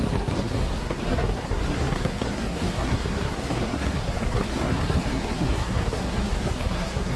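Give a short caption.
3DR Solo quadcopter's electric motors and propellers running loud and steady in flight, heard from the camera on board with wind buffeting the microphone.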